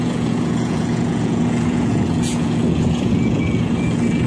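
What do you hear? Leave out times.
An engine running steadily at a constant speed.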